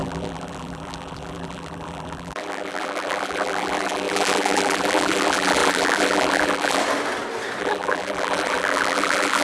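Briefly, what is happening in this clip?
Steady heavy rain with low rumbles of thunder.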